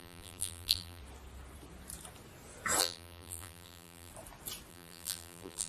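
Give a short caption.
Eating sounds: chewing and lip smacks, with fingers working rice and curry on banana leaves, as scattered small clicks.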